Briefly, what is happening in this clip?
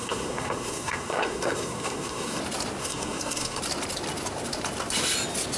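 Gloved hands threading a steel starter mounting bolt by hand into the transmission bell housing.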